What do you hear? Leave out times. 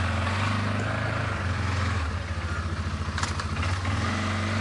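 CFMoto CForce 550 ATV's engine running steadily, with a low, even note and a light rattle of noise over it.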